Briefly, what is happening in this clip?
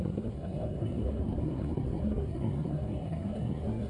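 Jeep Cherokee driving on a gravel track, heard from a hood-mounted camera.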